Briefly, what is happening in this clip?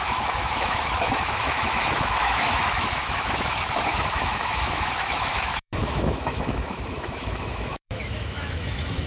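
Running noise of a moving passenger train, a steady rumble.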